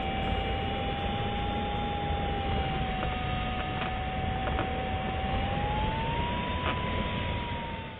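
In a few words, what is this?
glider variometer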